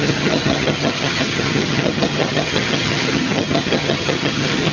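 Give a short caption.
Loaded coal train's hopper cars rolling past at slow speed, steel wheels clicking steadily over the rail joints over a continuous rumble.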